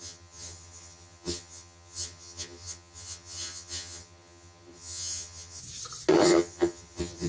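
Cloth rag rubbing over a rifle's barrel and action in short, scattered wiping strokes, with one sharp knock about six seconds in.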